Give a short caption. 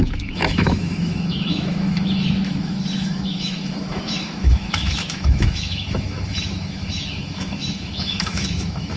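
Knocks and thumps from handling gear and fish in a boat.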